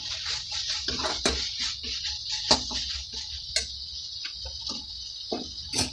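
Metal ladle clicking and scraping irregularly against a metal kadai as chopped tomatoes and onions are stirred, over a steady sizzling hiss of frying.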